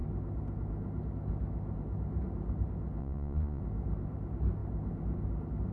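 UL Power engine and propeller of a Van's RV-7 running at low power while taxiing, a steady low drone heard from inside the cockpit, with a few faint clicks.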